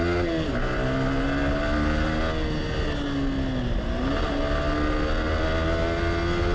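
Yamaha R15 V4's 155 cc single-cylinder engine under way, its pitch rising with the throttle, dropping sharply about half a second in, sagging and recovering in the middle, and dropping again near the end. A steady rush of wind runs under it.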